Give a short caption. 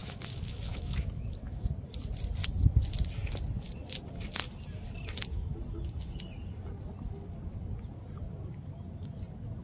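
Rustling and scattered clicks of a mesh fishing net being pulled apart by hand, over a steady low rumble.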